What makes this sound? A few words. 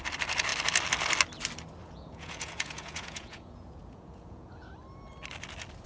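plastic tray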